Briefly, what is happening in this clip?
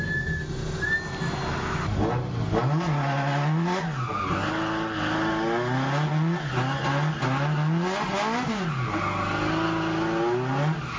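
Built Scion FR-S race car's engine revving up and down over and over as the car drifts in circles, its tires squealing and sliding.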